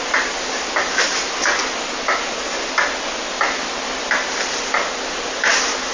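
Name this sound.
pendulum clock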